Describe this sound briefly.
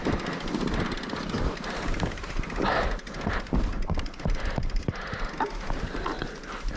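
Mountain bike rolling over snow and ice.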